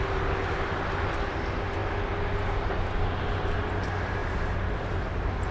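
Airbus A330-300's Rolls-Royce Trent 700 turbofans running at low power as it taxis onto the runway: a steady rumble with a held whine that starts to rise in pitch near the end as the engines begin to spool up.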